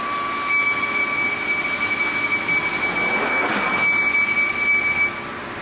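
London Underground Northern Line train's sliding passenger doors closing at a station, with a steady high-pitched door-closing warning tone that stops about four and a half seconds in. A brief rush of noise about three and a half seconds in as the doors come together.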